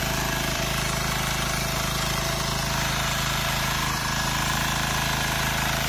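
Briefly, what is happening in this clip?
Texas Alligator 9DPE power weeder's diesel engine running steadily under load with a hammering knock, as its rotary tines churn through flooded paddy mud.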